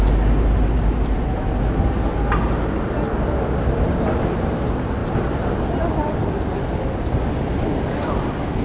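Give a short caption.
Busy city-square street ambience.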